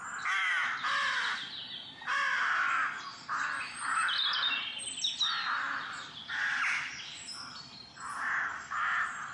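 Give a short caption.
A rookery of rooks cawing.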